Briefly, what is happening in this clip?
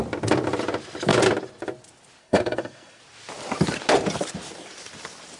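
Clattering and knocks of a folding metal camp table being opened out and set down, in several bursts.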